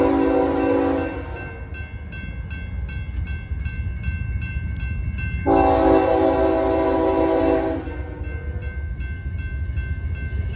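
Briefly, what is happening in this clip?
Approaching BNSF freight train led by GE ES44C4 diesel locomotives, its multi-note air horn sounding a series of blasts.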